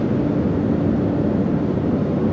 Soundscapes > Urban
St Nazaire-Industrial Bulk Port crane genereal
ambiance, boat, bulk, crane, dock, docks, engine, field-recording, harbour, industrial, industrie, port, Saint-Nazaire, ship, unload, work